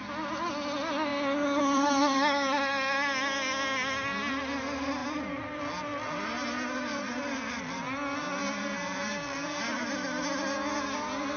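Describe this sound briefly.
Several gas-powered RC catamaran race boats' small two-stroke engines running at high revs together. Their pitches waver and dip briefly several times before climbing back.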